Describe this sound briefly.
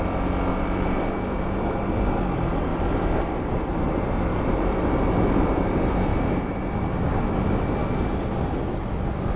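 Yamaha MT-15's single-cylinder engine running at a steady cruise, with wind and tyre noise on a wet road.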